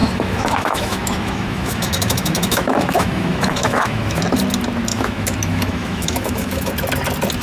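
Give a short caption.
Metal hand tools clinking and clanking as bolts are worked on a front wheel hub.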